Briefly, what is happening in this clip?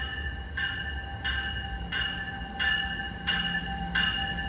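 NJ Transit Multilevel double-deck train arriving at a station platform.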